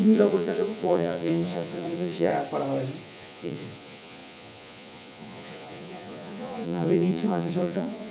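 Onion, garlic and green chillies sizzling steadily as they fry in oil in a wok.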